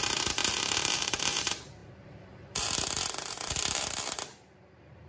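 MIG welder arc crackling as two short welds are laid on steel: the first stops about two seconds in, and after a pause of about a second a second weld crackles for nearly two seconds, then cuts off.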